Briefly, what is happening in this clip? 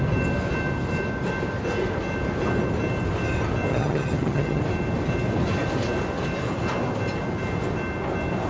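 Freight train of autorack and tank cars rolling steadily past, the wheels clattering over the rail joints, with a steady high-pitched tone running throughout.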